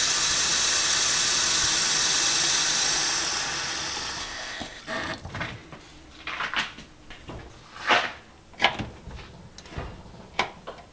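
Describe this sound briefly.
A low steady hum.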